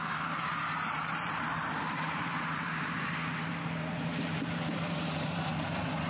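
Motor vehicle running steadily: a constant low engine hum under an even hiss of road or wind noise, growing a little louder near the end.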